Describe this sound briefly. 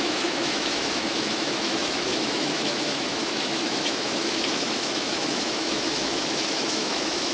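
Heavy rain falling steadily, a dense even hiss of pouring rain.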